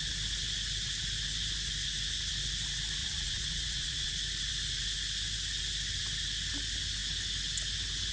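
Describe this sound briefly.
Steady, high-pitched insect chorus that runs on without a break.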